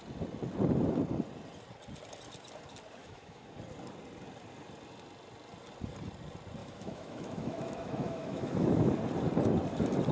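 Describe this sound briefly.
Motorcycle being ridden along a rough dirt track: the engine runs under road and wind noise, which swells louder at times.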